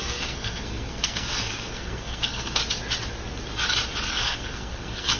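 A small blade peeling the skin off a crisp Honeycrisp apple, with faint scraping and slicing in short strokes, over a low steady hum.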